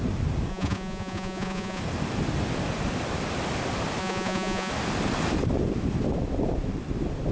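Whitewater rapids rushing loudly as a steady hiss, with wind buffeting the microphone in low rumbles. The high hiss drops away suddenly about five and a half seconds in, leaving mostly the low rumble.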